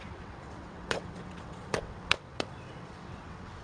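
Concrete landscape edging blocks being set in place, knocking against one another: four sharp clacks over about a second and a half, the third the loudest.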